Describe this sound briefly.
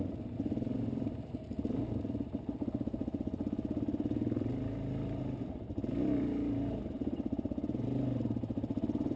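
Dual-sport motorcycle engine running and pulling the bike along a rocky riverbed, heard close from the bike's own camera.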